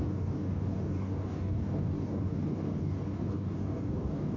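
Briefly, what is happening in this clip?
Steady road and engine noise inside a car cabin cruising at speed on an expressway.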